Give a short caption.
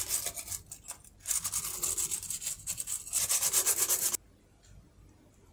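A small brush scrubbing back and forth over an answering machine's button circuit board with its tactile microswitches.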